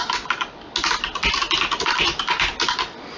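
Rapid keystrokes on a computer keyboard as a password is typed, with a brief pause about half a second in and the typing stopping about two and a half seconds in.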